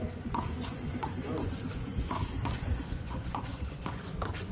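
Small rubber handball being played in a one-wall rally: about six sharp smacks, irregularly spaced, as the ball is struck by hand and hits the wall and the concrete, over a steady low background rumble.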